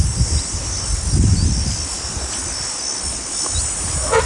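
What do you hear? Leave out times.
Steady, high-pitched chorus of insects in the bush.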